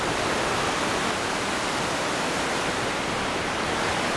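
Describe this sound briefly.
Loud, steady rush of the Iguazu Falls, a huge volume of water pouring down: an even roar with no change, loud enough that nothing else can be heard.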